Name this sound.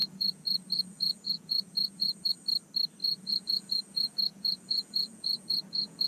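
insect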